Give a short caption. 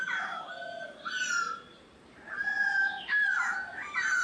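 Stork-billed kingfisher calling over and over, a loud series of repeated notes, with other birds chirping in the background.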